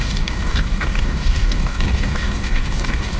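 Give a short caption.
Small forest stream trickling steadily over stones, with scattered faint clicks and rustles.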